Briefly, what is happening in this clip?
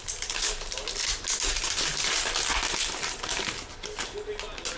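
Trading-card pack wrappers crinkling and tearing open, in several spells with small clicks of cardboard and cards being handled.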